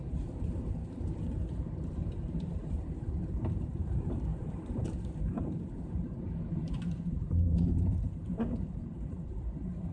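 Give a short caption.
Car running along at a steady speed on a wet road, heard from inside the cabin: a steady low engine and tyre rumble.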